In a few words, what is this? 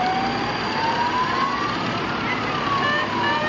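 siren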